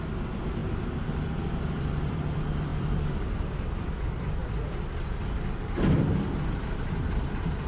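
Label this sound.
truck engine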